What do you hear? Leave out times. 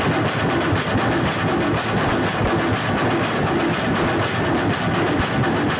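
A group of drummers beating stick-played drums together in a loud, fast, dense rhythm that never pauses.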